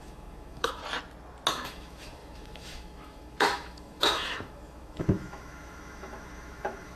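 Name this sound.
spoon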